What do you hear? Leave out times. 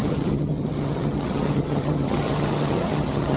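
Large breaking waves and churning surf right at the microphone, with steady wind buffeting the microphone.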